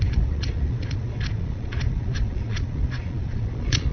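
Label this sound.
metal tool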